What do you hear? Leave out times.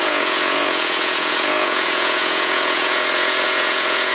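Vintage McCulloch 250 two-stroke chainsaw engine running steadily.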